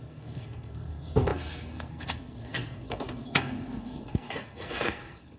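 Scattered light knocks and clicks of hands handling the plastic control panel housing of a washing machine, opened for the control board to be replaced.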